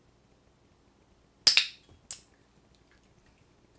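Dog-training clicker clicked: two sharp clicks about half a second apart, marking the dog's hold of the dumbbell in its mouth.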